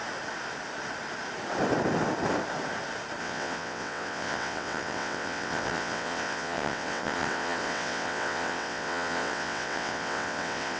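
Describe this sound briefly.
Steady rush of wind noise over the microphone on a motorcycle riding at motorway speed.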